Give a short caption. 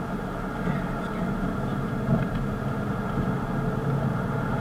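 Car engine humming steadily with tyre and road noise as the car drives along at an even speed.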